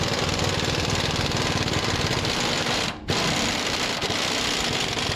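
Impact wrench hammering on the stock panhard rod's axle mounting bolt (18 mm) to break it loose and run it out, in two long bursts with a brief stop a little past the middle.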